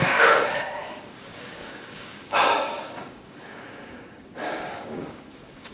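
An injured man gasping for breath: three laboured, ragged breaths about two seconds apart, each weaker than the last. A sharp click comes right at the start.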